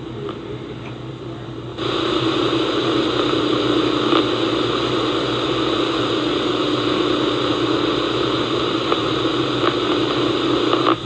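Steady hiss and static from VHS tape playback, coming in suddenly about one and a half seconds in, with a few faint clicks and a sharper click near the end.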